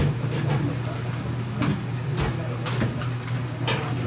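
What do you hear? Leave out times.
A quiet lull with low background chatter, scattered sharp clicks and knocks, and a steady low hum underneath.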